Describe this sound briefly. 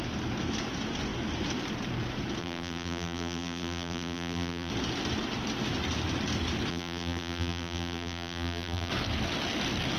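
HO scale model freight train headed by two diesel locomotives rolling along the track, with a steady whirring rumble and fine clicking of wheels over the rails.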